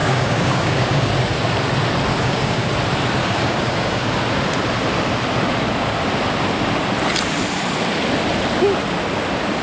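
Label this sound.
creek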